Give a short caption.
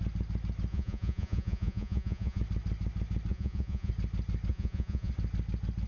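Freshly rebuilt 1974 Moto Guzzi Eldorado 850's air-cooled transverse V-twin idling steadily through Mistral stainless slash-cut exhaust.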